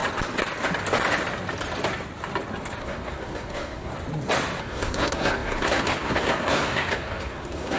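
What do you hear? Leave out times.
Stiga Play Off 21 table hockey game in play: a continuous, irregular clatter of clicks and knocks as the control rods are pushed, pulled and twisted and the plastic players strike the puck and each other.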